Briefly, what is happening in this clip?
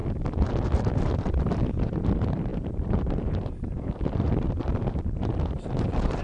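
Strong gusty wind blowing across the camera microphone: a loud, low rumbling noise that swells and eases with the gusts.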